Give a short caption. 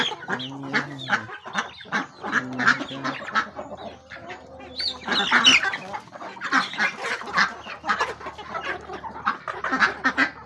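A flock of chickens and ducks feeding on rice: clucking and other bird calls over a dense, rapid clicking of beaks pecking at the ground.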